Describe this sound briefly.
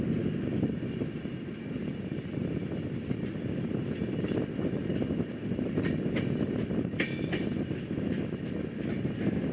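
Rajdhani Express passenger train running with a steady low rumble of wheels on the track.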